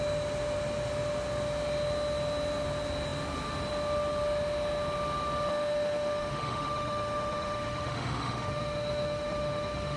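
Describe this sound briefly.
PVC wall panel extrusion line running: a steady machine hum with a constant high-pitched whine over it.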